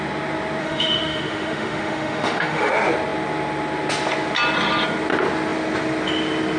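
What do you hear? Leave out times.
CNC machine and its pneumatic rod auto loader running: a steady machine hum with scattered clicks and clunks of the loader's mechanism and brief high chirps now and then.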